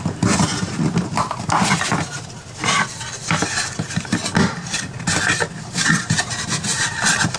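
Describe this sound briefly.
Thin wooden craft-kit pieces being handled and fitted together on a table: a steady run of light clicks, knocks and taps of board against board.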